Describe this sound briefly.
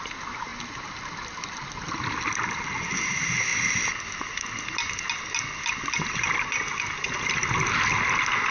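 Underwater sound heard through a camera housing: a scuba diver's exhaled bubbles rush from the regulator in several long bursts. Scattered sharp clicks and crackles run underneath.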